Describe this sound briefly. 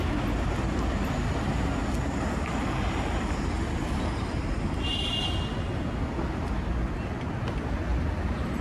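Steady road-traffic noise from cars, buses and scooters passing on a multi-lane city road.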